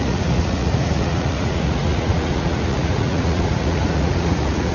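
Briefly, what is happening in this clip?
A waterfall pouring into a rocky creek: a steady, even rush of falling and running water.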